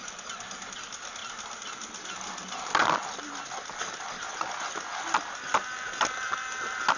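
Battery-operated walking toy animals whirring with a steady fine ticking, then a loud clatter about two and a half seconds in and four sharp clicks near the end.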